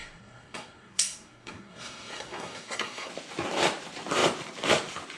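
Plastic mailer bag crinkling as it is handled, then being slit open with a small knife: a run of repeated rustling, tearing strokes through the second half.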